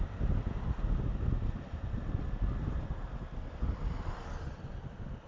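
Wind buffeting the action camera's microphone while riding, over the low rumble of the Honda Africa Twin CRF1000L's parallel-twin engine. A brief swell of hiss comes a little past three and a half seconds in.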